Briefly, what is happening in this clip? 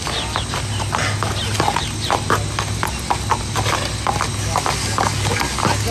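A horse's hooves clip-clopping at a walk on a paved road.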